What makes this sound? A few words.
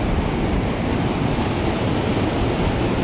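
stream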